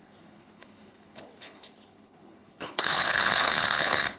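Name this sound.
welder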